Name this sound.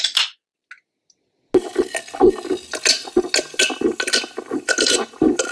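drinking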